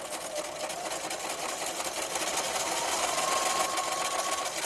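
Electric sewing machine running steadily at speed, stitching a zigzag seam through the vinyl and snack-wrapper layers, with a rapid even needle beat. It stops right at the end.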